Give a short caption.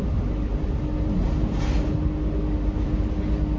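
Alexander Dennis Enviro 200 Dart bus running along, heard from inside the saloon: the diesel engine and Allison 5-speed automatic drivetrain pulling steadily over a deep road rumble, with a few short clicks from the bodywork.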